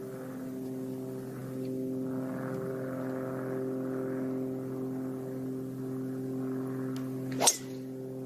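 A golf tee shot: a driver strikes the ball with one sharp crack about seven and a half seconds in. A steady low hum of several even tones runs underneath.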